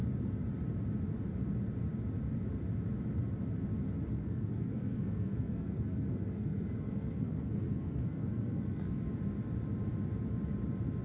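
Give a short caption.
Steady cabin noise inside a Boeing 787-9 airliner on its approach: a low, even rush of engine and airflow noise with a faint steady whine above it.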